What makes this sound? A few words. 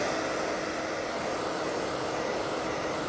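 hair dryer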